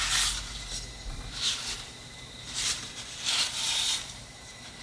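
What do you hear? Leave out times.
A white pad rubbed by hand over the clear-coated plastic body of a scale model car: fine sanding and polishing of the clear coat.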